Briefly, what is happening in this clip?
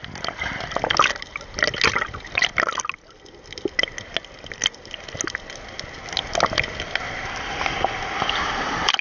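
Water gurgling and sloshing heard from under the surface as snorkelers swim, with scattered sharp knocks and clicks and two sudden brief cuts in the sound.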